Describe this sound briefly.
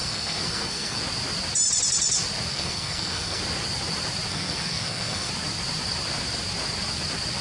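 Insects droning in a steady high hum, with four short, louder, buzzy high-pitched trills.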